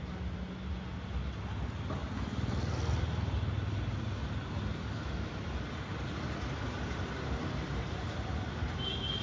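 Street traffic: cars and motorbikes running along a busy road, a steady hum that swells as a vehicle passes about two and a half seconds in.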